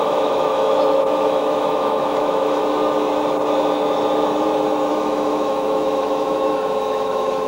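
A steady drone of several held tones at once, without words; one of the lower tones drops out about six and a half seconds in.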